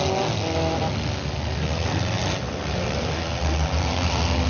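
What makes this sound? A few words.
car engine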